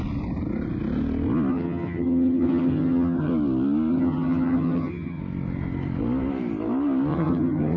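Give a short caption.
Dirt bike engine on a motocross lap, its pitch rising and falling over and over as the rider opens and chops the throttle through corners and jumps, with brief drops in level where he rolls off.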